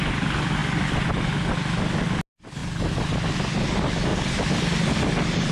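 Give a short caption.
Engine of a motorised wooden longboat running steadily under way, with water rushing along the hull and wind on the microphone.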